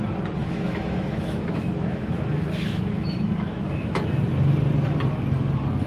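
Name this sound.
machine hum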